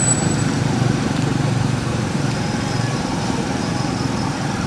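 Steady low outdoor rumble, with a thin high-pitched tone in the first second.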